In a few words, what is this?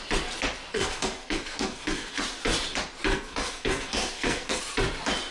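footsteps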